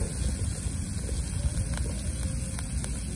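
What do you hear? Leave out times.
Food sizzling in a hot cooking pot over an open fire.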